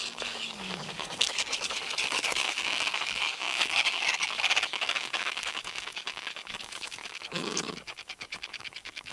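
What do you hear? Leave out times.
Adélie penguin colony: a continuous chattering din of many birds calling, full of rapid clicking.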